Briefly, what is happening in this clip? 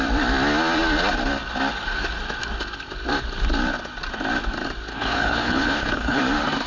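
Dirt bike engine revving hard, its pitch climbing and falling again and again as the rider accelerates, shifts and backs off the throttle on a dirt trail, heard from on the bike.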